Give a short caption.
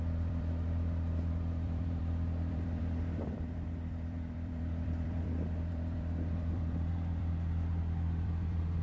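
A vehicle's engine running steadily while driving, heard from inside the cabin as a low, even hum.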